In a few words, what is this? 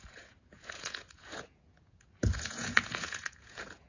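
slime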